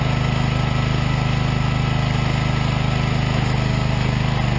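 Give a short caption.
Regon R1 firewood processor's engine running steadily.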